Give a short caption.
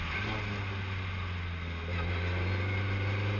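Formula 3 single-seater's engine heard from the cockpit at speed, with steady wind rush.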